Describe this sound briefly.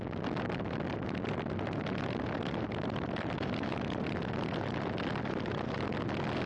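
Bicycle tyres rolling over a gravel road with a steady crunching crackle, mixed with wind rushing over the microphone of a bike-mounted camera while riding.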